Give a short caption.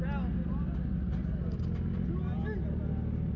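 Motorcycle engine winding down as the bike slows.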